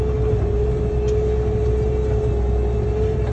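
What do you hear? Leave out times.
Earthmoving loader's diesel engine and hydraulics running steadily, heard from inside the cab: a steady whine over a deep rumble.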